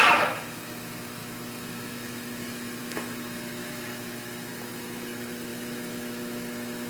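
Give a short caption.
Electric drive of a Pratt & Whitney deep-hole drilling machine running with a whine.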